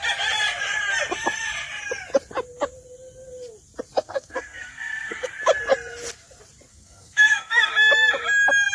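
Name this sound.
rooster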